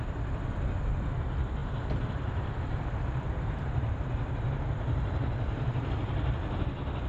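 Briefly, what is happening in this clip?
Victorian Railways K-class steam locomotive working hard, hauling a passenger train up a steep 1-in-50 grade: loud, steady exhaust and running noise, heavy in the low end.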